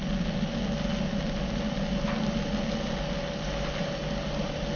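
A steady low hum with a thin steady tone above it, and two faint clicks, one a little over two seconds in and one near the end.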